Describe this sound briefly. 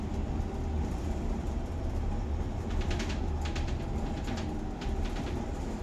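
Interior sound of a Gillig Advantage low-floor transit bus under way: steady engine and road noise with a deep low rumble.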